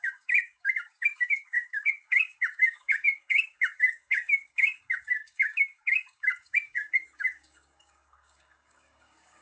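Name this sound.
bulbul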